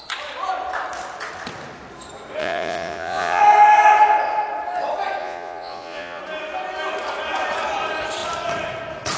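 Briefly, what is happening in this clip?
Futsal ball being kicked and bouncing on the indoor court, a few sharp thuds, under players' shouts, all echoing in a large sports hall.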